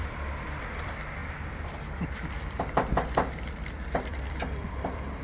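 Crunching as someone bites into and chews a sandwich in crisply toasted bread: a few sharp crackles, the loudest about two and a half to three seconds in, over a steady low hum.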